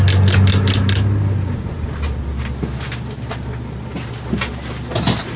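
Hunter Low Profile II ceiling fan's pull chain being pulled, with about six quick clicks in the first second over the motor's low hum. The hum then drops away after about two seconds as the fan changes setting, leaving a fainter running sound with a couple of light clicks near the end.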